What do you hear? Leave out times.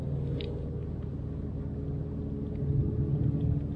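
Steady low motor rumble, with a few faint sharp clicks.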